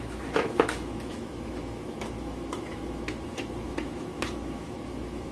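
Sharp clicks and light taps of a plastic butter tub and utensil as butter is scooped into a frying pan, the loudest two clicks about half a second in, then scattered small ticks over a steady low hum.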